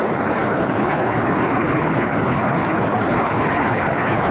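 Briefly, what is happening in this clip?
Boeing 747-400's four jet engines during its landing roll.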